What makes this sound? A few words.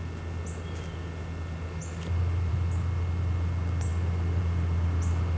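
hum and bird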